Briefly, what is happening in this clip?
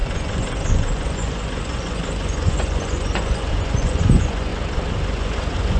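Nissan Cabstar truck's diesel engine idling steadily.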